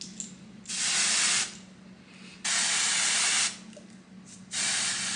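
Aerosol lace tint sprayed onto a wig's lace frontal: three hissing bursts of about a second each, with a few faint clicks before the first.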